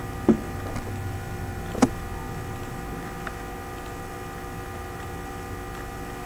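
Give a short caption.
Steady electrical hum made of several steady tones over a low rumble.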